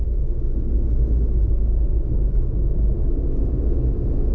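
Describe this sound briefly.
Vehicle driving at a steady pace, a continuous low rumble of engine and tyre noise heard from on board.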